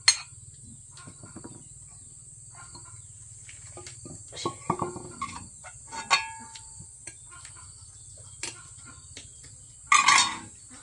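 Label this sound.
insects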